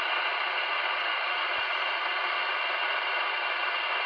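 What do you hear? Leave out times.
Steady hiss of FM receiver noise from a CB radio's speaker on the 11 m band, the sign that a distant skip station has faded out into the noise.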